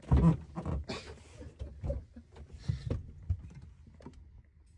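Handling noise of someone moving about a small narrowboat cabin: a heavy thump about half a second in, then scattered knocks, clicks and rustles of things being shifted, growing sparser towards the end.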